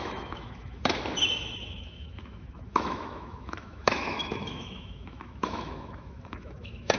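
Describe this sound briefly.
Tennis rally on an indoor hard court.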